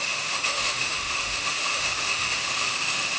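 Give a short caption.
Countertop blender running steadily, grinding leftover grated-coconut pieces with water into fresh coconut milk.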